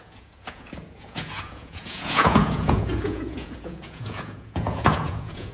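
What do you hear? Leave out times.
A run of knocks and thuds as a horse's hooves shift on a concrete stable floor while a held hoof is set down and lifted again.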